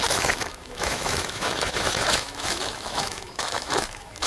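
Clear plastic packaging bag crinkling in irregular rustles as a folded dress is handled and shifted inside it.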